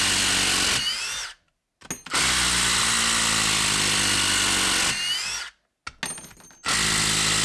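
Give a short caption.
Milwaukee 1/4-inch impact driver hammering lag screws into a log, one after another.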